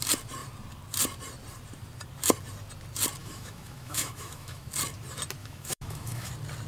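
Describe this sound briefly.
Meat cleaver chopping lemongrass stalks on a round wooden chopping block.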